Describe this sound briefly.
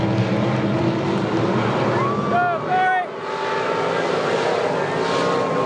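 A pack of dirt modified race cars running hard together, their engines overlapping, the pitch wavering as they power through the turns.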